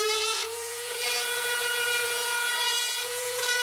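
Random orbital sander reaching full speed about half a second in, then running at a steady pitch as its pad rubs across the face of a wooden puzzle, sanding off pencil marks.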